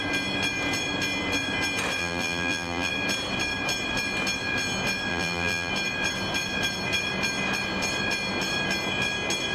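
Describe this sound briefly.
Westinghouse hybrid mechanical level-crossing bells ringing continuously with rapid, even strikes.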